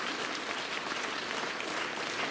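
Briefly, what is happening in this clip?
Applause: many people clapping together in a steady, dense patter, with the costumed ensemble members on stage joining in.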